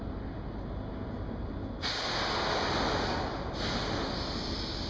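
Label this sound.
air brake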